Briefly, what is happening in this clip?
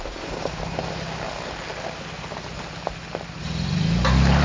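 Toyota FJ Cruiser's 4.0-litre V6 running at low revs as the truck moves through a shallow creek.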